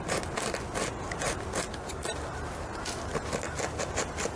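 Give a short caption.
A beaver gnawing into a fallen tree trunk, heard up close.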